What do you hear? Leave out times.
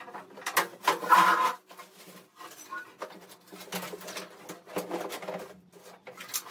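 Irregular rustling and clattering as a metal built-in hob and a tape measure are handled and shifted on a granite countertop.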